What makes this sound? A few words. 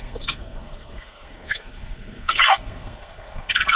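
disposable underwear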